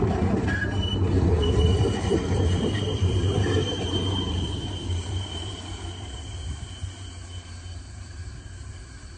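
Stadler Variobahn tram passing close by, its running rumble loud at first and fading away over the second half. A thin, steady, high-pitched wheel squeal from the curved track starts about half a second in and dies down as the tram moves off.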